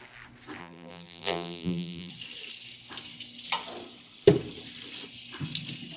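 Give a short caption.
Tap running into a bar sink while metal cocktail shaker tins are rinsed.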